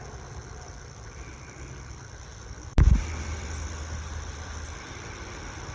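A steady low hum, with one short, loud thump about two and a half seconds in.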